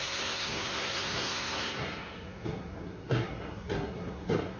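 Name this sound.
steam locomotive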